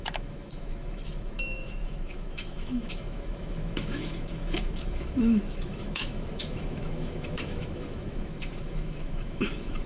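Metal spoon clinking and scraping against a plate of rice and vegetables as someone eats, with sharp irregular clicks and faint chewing. A few brief low hums are mixed in.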